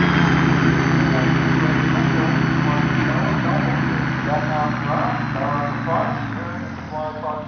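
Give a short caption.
I-TEC Maverick powered-parachute flying car's engine and propeller running steadily at power.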